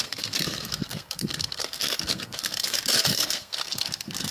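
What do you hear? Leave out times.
Small plastic building bricks clicking and rattling against each other, with a plastic parts bag crinkling, as the pieces are shaken out onto paper.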